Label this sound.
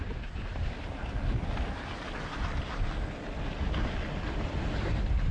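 wind noise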